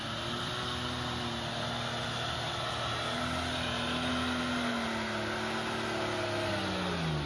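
Mercedes-Benz Unimog's engine running steadily under load as it pushes through a muddy, flooded track, with tyres churning through mud and water. The engine note drops about six and a half seconds in as the truck comes close alongside.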